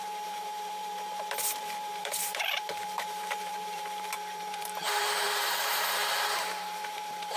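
Tailor's steam iron hissing in two steady bursts of about a second and a half each, in the second half, while it presses wool suit trousers. Before them come a few soft knocks and cloth rustles as the trouser leg is handled and laid flat.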